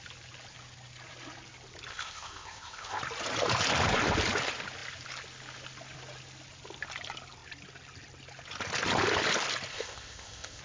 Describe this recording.
Iles du Frioul (Marseille), entre les rochers...